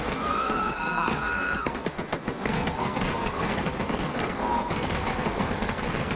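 A fireworks barrage: a rapid, unbroken string of firecracker bangs and crackles. A few high whistling tones sound over it, one about half a second in and shorter ones later.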